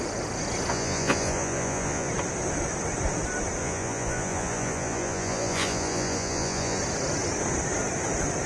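Steady high-pitched chirring of crickets or other night insects, with a few faint clicks.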